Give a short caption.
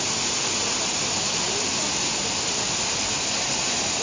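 Nunobiki Falls, a tall waterfall plunging into its pool: a steady, hissing rush of falling water with no breaks.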